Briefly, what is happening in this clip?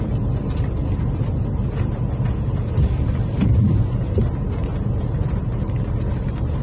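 Toyota Camry driving.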